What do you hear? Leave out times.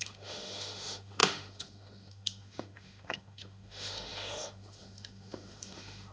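Close-up chewing and mouth sounds of a person eating chicken biryani by hand.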